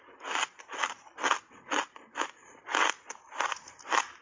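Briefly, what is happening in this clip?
Ice coated in matcha powder being chewed.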